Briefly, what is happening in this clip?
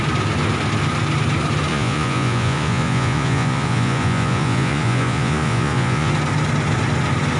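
Preet 987 combine harvester running under load while harvesting wheat, heard from the operator's seat: a loud, steady engine and machinery drone with a constant high whine through it.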